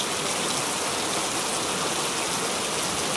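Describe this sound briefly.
Continuous rain falling: a dense, even hiss of raindrops that holds at one level.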